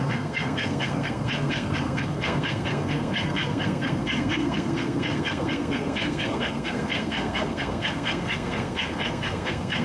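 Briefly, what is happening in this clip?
Loksound sound decoder in an On30 model of a Victorian Railways NA class 2-6-2T narrow-gauge steam locomotive, playing recordings of Puffing Billy's 14A: a steady, even beat of exhaust chuffs from the model's small speaker as the locomotive runs. Under the chuffs is a low rumble of the train running on the track.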